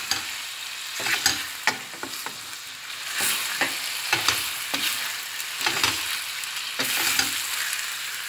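Chicken strips sizzling in a stainless steel pan while a wooden spatula stirs them, scraping and knocking against the pan in irregular strokes over a steady frying hiss.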